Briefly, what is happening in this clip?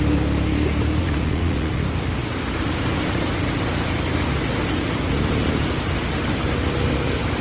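Several ATV (quad bike) engines running as the quads drive through a shallow rocky stream, with water rushing and splashing under the wheels.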